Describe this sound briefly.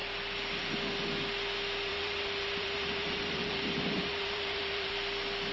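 Steady flight-deck noise of an Airbus A320 on final approach: an even airflow hiss with a steady hum.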